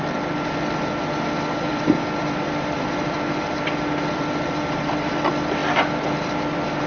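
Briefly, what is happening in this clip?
A steady electrical hum with a few faint steady tones: room tone while the data terminal boots.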